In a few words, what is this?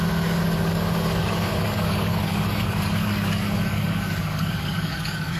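tractor engine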